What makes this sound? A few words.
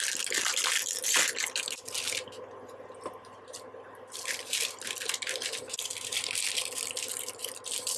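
plastic packaging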